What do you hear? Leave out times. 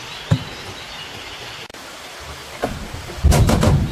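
Irregular knocks and sharp clacks of bamboo being handled and worked, some in quick clusters.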